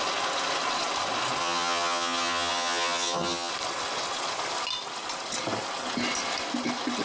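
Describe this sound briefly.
Jackfruit pieces sizzling as they fry in hot oil in a ceramic pan.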